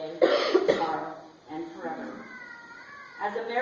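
A person coughing, a short harsh fit about half a second in, the loudest sound here, with speech before and after it.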